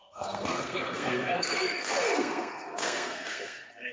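Badminton play in a large hall: racket strikes on the shuttlecock and court shoes squeaking on the court floor, with voices in the hall.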